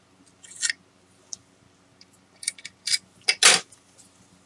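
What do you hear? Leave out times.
Scattered light clicks and short scrapes of a spatula and small tools being handled on a work tray while mixing a paste.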